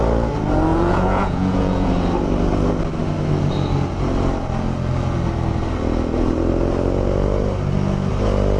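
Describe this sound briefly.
Motorcycle engine heard from the rider's own bike, revving up and easing off again and again as it pulls away and shifts gears in slow city traffic, over a constant low rumble.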